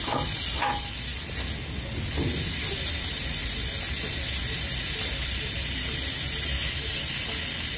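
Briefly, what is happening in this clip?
Hot-air heat gun running, a steady hiss of blowing air over a low hum, with a few light taps as the wire-mesh screen is handled against the plastic bumper.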